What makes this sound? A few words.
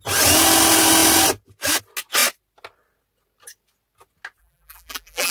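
cordless drill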